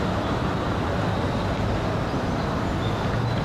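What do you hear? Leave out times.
Steady urban traffic rumble that holds level throughout.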